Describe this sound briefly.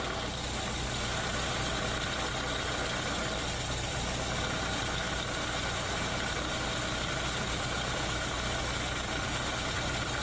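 A horizontal boring machine runs steadily, with an even engine drone, while its back reamer turns through a concrete block.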